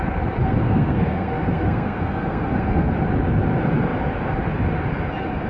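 Boeing 737-800's CFM56 jet engines running at taxi power as the airliner turns onto the runway: a steady rumble with a constant whine over it.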